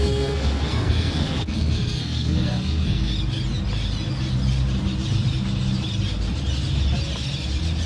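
Outdoor park ambience: people's voices murmuring indistinctly in the background over a steady low rumble, with high bird chirping throughout. The sound breaks briefly about one and a half seconds in.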